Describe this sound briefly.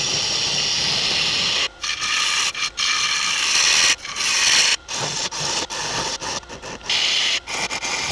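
A turning tool cutting into a wooden bowl spinning on a wood lathe, in many short, repeated cuts with brief gaps as the tool lifts off the wood.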